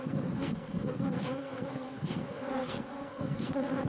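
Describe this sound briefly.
A mass of honeybees buzzing around an opened hive, the hum swelling and fading as bees fly close past, with frequent sharp clicks. The colony is agitated and defensive, disturbed by the hive being opened.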